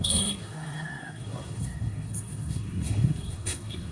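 A baby goat scuffling with a dog on concrete: light hoof taps and rustling, with a brief high squeak shortly after the start.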